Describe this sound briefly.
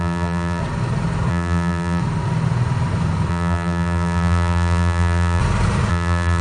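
Petrol-hydraulic 2-6-2 miniature railway locomotive running steadily along the track, heard from its cab.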